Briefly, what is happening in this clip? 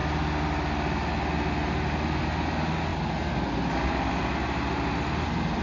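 Two diesel tractor engines running hard under load, one a Millat tractor, as they strain to free a loaded trolley stuck in mud. Steady low engine drone at a fairly even pitch.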